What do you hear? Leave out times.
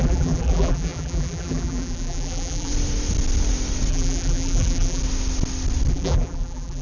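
Loud wind buffeting the microphone over the steady hum of a motorboat's engine.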